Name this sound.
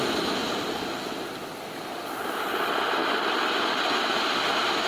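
ocean surf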